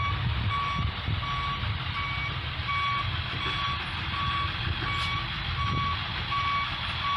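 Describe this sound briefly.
Backup alarm beeping steadily in an even repeating pattern while a 1997 International 3800 school bus reverses, over the low steady running of its T444E 7.3-litre V8 turbodiesel.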